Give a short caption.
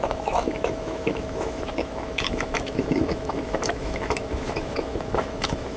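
Close-up sounds of a person biting into and chewing a sauce-coated fried chicken tender, with many small, sharp, wet mouth clicks and crunches scattered through the chewing.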